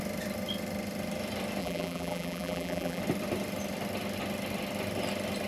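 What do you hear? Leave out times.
Super 8mm sound film projector running steadily, its motor and film transport making a low, even whir with a hum.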